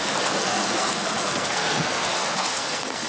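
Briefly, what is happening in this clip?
Rain falling steadily in a dense, even hiss.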